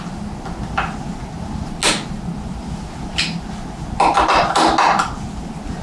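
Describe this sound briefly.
Scattered light clicks and clinks of steering damper brackets and bolts being handled and fitted by hand.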